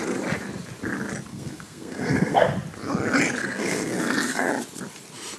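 English bulldog puppies growling in short, rough bursts as they play-fight.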